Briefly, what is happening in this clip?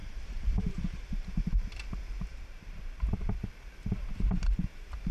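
Mountain bike rattling down a rocky trail: irregular knocks and clatters as the wheels and frame hit rocks and roots, over low wind buffeting on the camera microphone.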